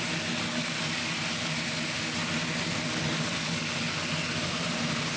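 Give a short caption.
A steady machine drone: a low hum with a dense hiss over it, running evenly without a break.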